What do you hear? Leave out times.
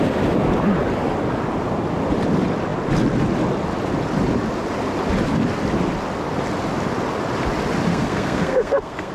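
Whitewater rapids rushing and splashing around an inflatable kayak, with wind buffeting the microphone.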